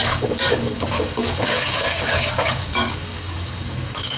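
Sliced onions sizzling in hot oil in an aluminium karahi, with a spatula stirring them and scraping and knocking against the pan several times.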